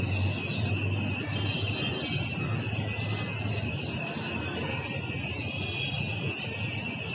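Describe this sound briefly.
Continuous high-pitched pulsing trill of insects, over a faint low hum.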